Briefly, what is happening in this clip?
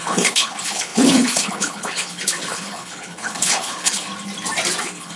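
A dachshund splashing in shallow water in a bathtub, pawing and nosing at the drain, in irregular splashes and knocks against the tub.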